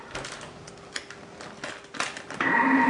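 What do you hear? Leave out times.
Thermomix kitchen robot kneading bread dough in its dough mode, its motor running in spurts.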